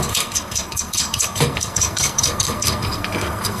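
Small metal nuts being threaded by hand onto the power transformer's mounting screws on a steel amplifier chassis: a run of light metallic clicks, about four a second, thinning out after a couple of seconds.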